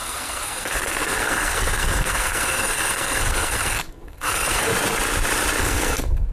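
Cordless drill running a twist bit into a plastic water bottle to bore a vent hole: a steady motor whine that gets louder about half a second in, stops just past the middle, then runs again for about two seconds.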